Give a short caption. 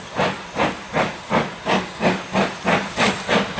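BR Standard Class 2MT 2-6-0 steam locomotive 78018 pulling away with a train of coaches.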